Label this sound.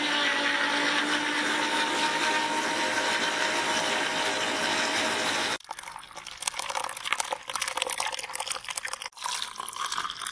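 blender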